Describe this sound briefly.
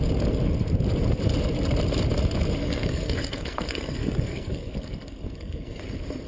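Mountain bike descending rough dirt singletrack: steady wind buffeting on the action camera's microphone and a low rumble, with scattered sharp clicks and rattles from the bike over bumps.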